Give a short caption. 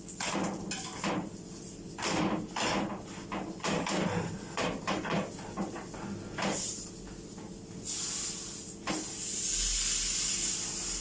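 Stuffed bread loaves frying in a non-stick pan, with many short clicks, taps and scrapes of a metal spatula against the pan and aluminium foil crinkling as it is folded over a plate.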